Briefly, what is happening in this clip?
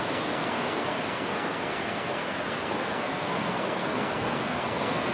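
Surf breaking and washing up a sandy beach.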